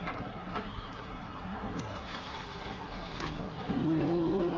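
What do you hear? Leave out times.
Sea lions hauled out on a navigation buoy calling: two long, low calls.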